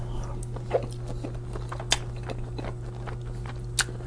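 A person chewing a big mouthful of cheesy spaghetti with pepperoni close to a clip-on microphone: small, irregular wet smacks and clicks, with a sharper click about two seconds in and another near the end. A steady low electrical hum lies under it.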